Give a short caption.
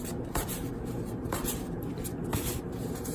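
A deck of tarot cards being shuffled and handled by hand.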